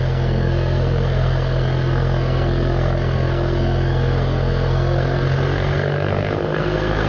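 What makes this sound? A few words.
aircraft engine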